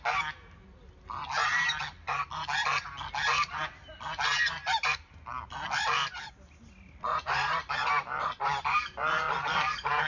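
Several domestic geese honking repeatedly in loud bouts of harsh calls, with a brief pause a little past halfway.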